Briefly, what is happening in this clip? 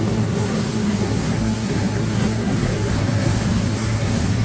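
Motorboat engine running steadily at cruising speed, with water rushing past the hull.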